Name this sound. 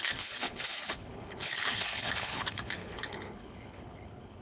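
aerosol can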